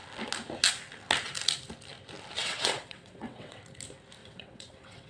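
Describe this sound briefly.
Thin plastic food packaging crinkling and crackling as it is pulled open and handled.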